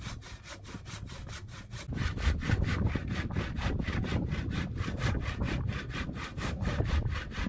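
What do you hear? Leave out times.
Old hand saw cutting through a piece of mangrove wood in rapid, even back-and-forth strokes; its teeth have been set wider with pliers so the blade will not bind in the cut.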